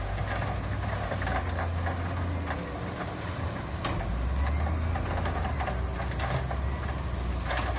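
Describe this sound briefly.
Diesel engines of heavy earthmoving machinery running and working, the deep engine note rising and falling under load, with frequent clanks and knocks.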